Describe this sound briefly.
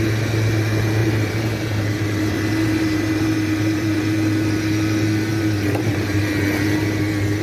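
Motor vehicle engine running steadily.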